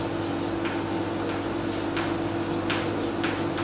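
Chalk writing on a chalkboard: a run of faint, irregular taps and scratches as the chalk forms each letter, over a steady low hum.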